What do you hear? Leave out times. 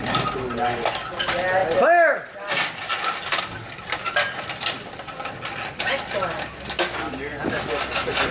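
Metal chains, swivel hooks and carabiners of hanging grip handles clinking and knocking as a climber swings along them, in a quick irregular run of sharp clicks.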